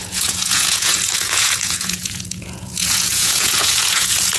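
Bubble wrap crinkling and rustling as a laptop is slid out of its bubble-wrap sleeve, dipping quieter for a moment near the middle, with a sharp click near the end.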